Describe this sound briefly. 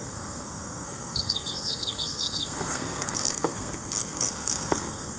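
Steady high insect buzzing over quiet open-air background.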